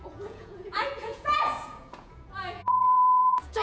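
A single steady high-pitched bleep tone, under a second long, about three seconds in, dubbed over the sound track with all other sound cut out beneath it, as used to censor a word. Before it, women's voices.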